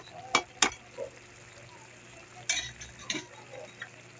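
A cooking spoon clicking against the wok as the simmering fish-and-black-bean sauce is stirred: three light taps in the first second and two more around three seconds in, over a faint background.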